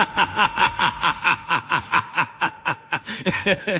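A man laughing in a long, rapid string of short 'ha' bursts, about five a second, each one falling in pitch.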